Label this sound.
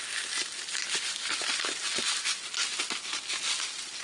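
bubble wrap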